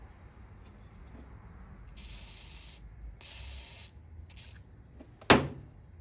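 Aerosol spray can hissing in three short bursts into a carburetor whose float is stuck, then a single sharp, loud snap about five and a half seconds in.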